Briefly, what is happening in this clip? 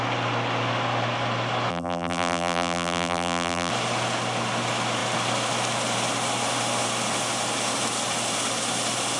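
John Deere C670 combine harvester running steadily while cutting oilseed rape: a constant low engine hum under a broad, even rush of machine noise.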